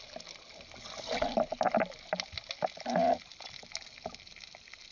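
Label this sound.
water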